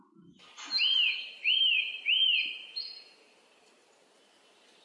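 Three identical bird-like chirps, each a quick rise and fall in pitch, about two thirds of a second apart, starting about a second in, over a fainter steady high tone.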